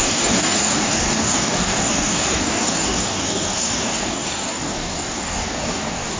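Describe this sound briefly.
Rushing, splashing water as cars and a van drive through deep floodwater on a road.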